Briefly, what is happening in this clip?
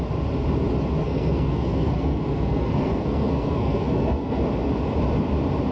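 Tokyu 8500 series electric train running at speed: a steady, loud rumble of wheels and running gear.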